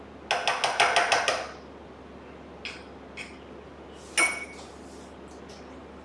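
A metal spoon stirring and scraping melted chocolate in a small bowl, with a quick run of about eight clinks against the bowl just after the start. A couple of light taps follow, then one sharper ringing clink near the middle as the spoon or bowl is set down.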